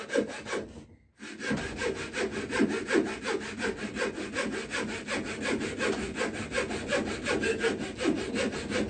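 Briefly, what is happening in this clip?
Coping saw cutting through a piece of cedar with quick, even back-and-forth strokes.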